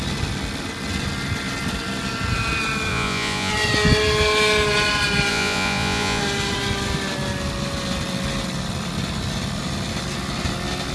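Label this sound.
model airplane engine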